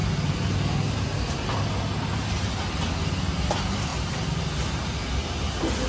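Steady low rumble of road traffic under a continuous even hiss.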